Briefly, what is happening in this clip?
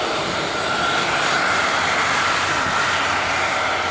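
Airbus A319 jet engines at taxi power as the airliner rolls past.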